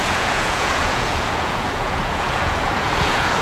île Percée, Moëlan-sur-Mer, France - Ile percée
Little waves on "Ile Percée", Zoom H6
8 April 2016, 11:59